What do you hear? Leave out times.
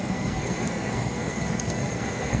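Cessna 208 Caravan's PT6A turboprop engine and propeller running loud, heard from inside the cabin on the runway ground roll.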